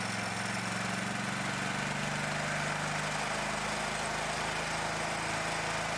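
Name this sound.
small engine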